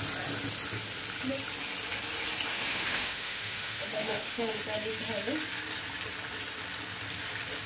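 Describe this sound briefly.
Pomfret fish frying in hot oil in a nonstick pan.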